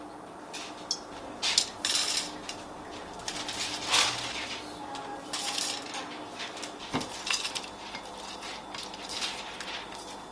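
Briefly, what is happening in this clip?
Kitchen work: scattered clinks and knocks of dishes and utensils.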